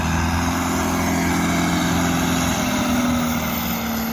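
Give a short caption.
Allis-Chalmers D17 diesel tractor driving on a gravel road.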